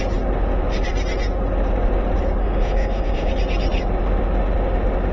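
A small brass printing plate rubbed back and forth on 400-grit sandpaper laid on a flat stone slab, to sand it flat. It makes a dry scratching in three short runs of quick strokes, about five a second, and stops about four seconds in.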